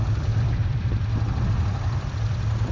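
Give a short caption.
Polaris Magnum 325 ATV's single-cylinder four-stroke engine idling steadily close by.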